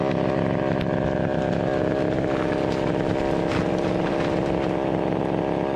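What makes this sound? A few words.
chainsaw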